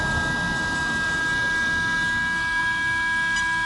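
Small electric cooling fan on an RC truck's brushless motor heat sink, running with a steady high whine. A low rumble underneath fades about halfway through.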